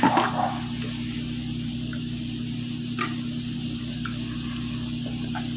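A plastic water bottle's cap is opened with a loud click near the start, then a person drinks from the bottle: a few faint swallows and small ticks over a steady low hum.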